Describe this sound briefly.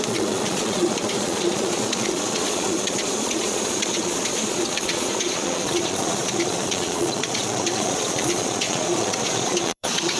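Cotton painja machine running: a steady rushing whirr as its toothed drum beats and throws out fluffed cotton.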